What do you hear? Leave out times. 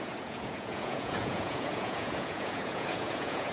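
Hail and heavy rain pelting corrugated metal roof sheets: a dense, steady hiss of rain scattered with sharp clicks of hailstones striking the metal.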